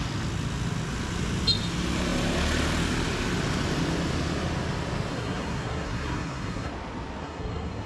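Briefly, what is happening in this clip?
Street traffic of small motor scooters running past at close range.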